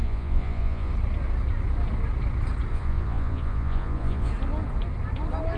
湯圍溝溫泉公園, Jiaosi Township - Hot Springs Park
walking in the Hot Springs Park
Sony PCM D50+ Soundman OKM II
21 July 2014, 19:25